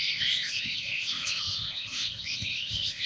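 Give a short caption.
Many small birds chirping and chattering at once in a dense, continuous chorus.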